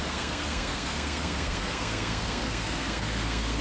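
Waterfall on a mountain beck pouring into a rocky gorge: a steady, loud rush of falling water with a deep rumble underneath.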